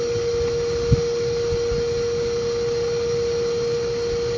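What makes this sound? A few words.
vacuum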